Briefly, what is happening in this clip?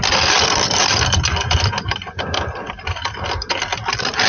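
Irregular metallic clicking and scraping of via ferrata gear: carabiners and hands working along the steel safety cable, in clusters with short pauses.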